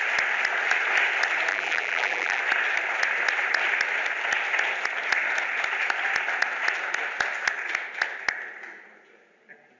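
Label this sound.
applause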